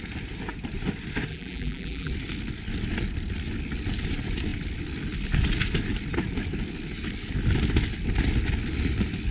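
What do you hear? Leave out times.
Kona Process 153 full-suspension mountain bike descending a dirt singletrack: tyres running over dirt and roots, with a steady stream of rattles and knocks as the bike hits bumps.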